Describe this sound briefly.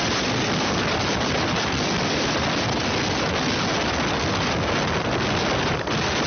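Strong storm wind buffeting a phone's microphone: a loud, steady rush of noise, close to overloading the recording.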